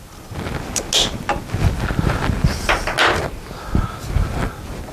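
Two sharp snaps about two seconds apart, with rustling handling noise between them, as a hand tubing cutter clips through plastic compressed-air tubing.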